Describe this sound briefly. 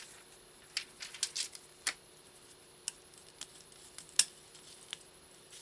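Clear plastic membrane sheets of an IBM Model M keyboard being handled and pulled apart.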